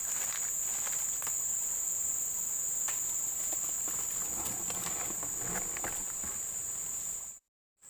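Steady high-pitched insect chorus droning in tropical riverside woodland, with scattered light footsteps crunching on dry leaf litter. All sound drops out for a moment near the end.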